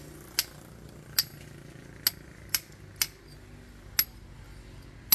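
A hammer striking a steel chisel to chip into a brick and concrete wall: sharp metallic clinks, about eight blows at uneven intervals of roughly half a second to a second.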